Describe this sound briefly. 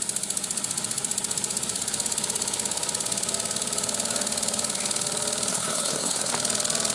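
Model oscillating steam engine running, with a fast, even beat of exhaust puffs.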